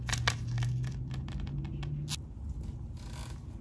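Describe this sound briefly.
Clear plastic zip-lock bag crinkling and crackling as it is handled and opened to take out a necklace, in short sharp bursts.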